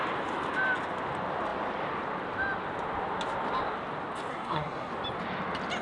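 Domestic waterfowl in a farmyard flock giving a few short honking calls, spaced a second or two apart, over a steady rushing background noise.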